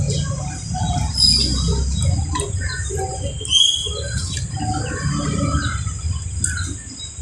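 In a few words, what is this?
crow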